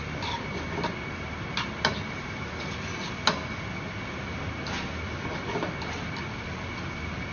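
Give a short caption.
Vegetables being stirred in a frying pan on a gas range: a spatula clinks and scrapes against the pan a few times.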